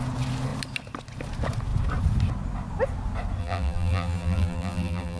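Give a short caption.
Young German Shepherd panting as it heels alongside its handler.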